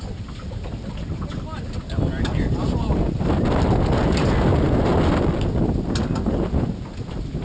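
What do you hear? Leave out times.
Wind buffeting the microphone in a steady rumble.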